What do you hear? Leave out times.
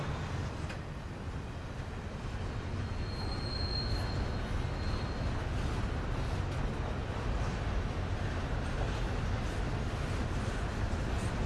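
Double-stack intermodal container train rolling by, its steel wheels clattering and briefly squealing on the rail.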